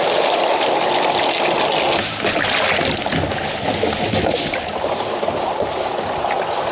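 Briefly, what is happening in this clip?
Water rushing and lapping against a fishing kayak's hull as it moves off the ramp and along the river.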